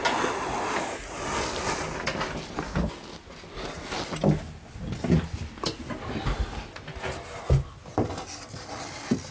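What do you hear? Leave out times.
Handling noise as a long board is pressed by hand against a wall: scattered sharp knocks and soft rubbing of the board on the wall.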